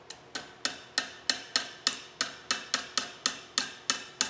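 Small hammer tapping a thin pin through a rifle's wooden forend to hold the barrel underlug, a steady run of light, ringing taps about three a second.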